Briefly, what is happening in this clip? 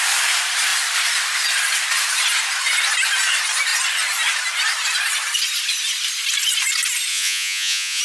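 Busy city street traffic with buses stopping and passing, and a high squeal over it, such as bus brakes.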